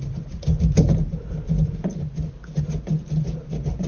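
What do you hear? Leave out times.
Scattered knocks, taps and plastic clatters as a plastic bin is set down under a bathroom sink and hands work at the chrome P-trap's slip nuts.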